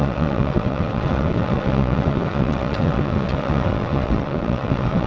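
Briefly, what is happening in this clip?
Wind rushing over a bike-mounted camera's microphone as road bikes ride fast in a group, with road noise underneath.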